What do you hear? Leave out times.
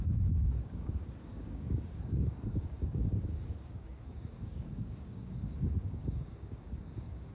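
Steady high-pitched insect chorus in the evening, broken by gusts of wind buffeting the microphone with low rumbling bursts.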